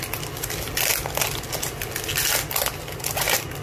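Foil wrapper of a baseball card pack crinkling as it is torn open and the cards are pulled out. There are several short crackly spells, the loudest about a second in and again between two and a half and three and a half seconds.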